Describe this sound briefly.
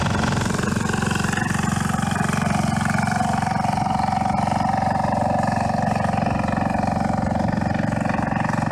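Engine of a walk-behind two-wheel tractor running under load as it pulls a moldboard plough through the soil.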